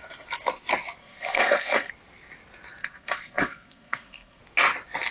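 Plastic bubble mailer being handled: faint rustling and crinkling, with a few short light clicks and taps in the second half.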